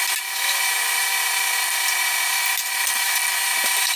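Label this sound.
handling noise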